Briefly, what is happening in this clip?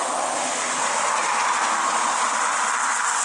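A vehicle passes on a road.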